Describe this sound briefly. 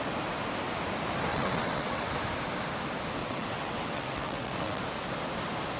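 Storm-driven sea surf crashing and foaming against a rocky shore: a continuous heavy rush of breaking water, with a few louder surges as bigger waves hit.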